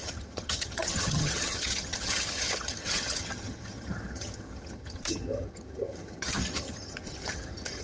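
Dry firewood sticks being handled: scattered sharp knocks and clicks over a light crackling rustle, with the two loudest knocks a little past the middle.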